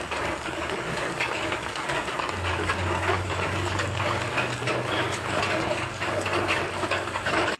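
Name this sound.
frying fish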